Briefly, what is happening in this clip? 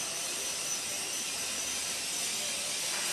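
Steady mechanical noise with a hiss, as of running machinery.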